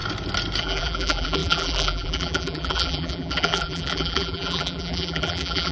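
A metal spoon stirring ice cubes in a glass mason jar of juice: a steady run of rapid clinks and rattles as the ice knocks against the glass and spoon.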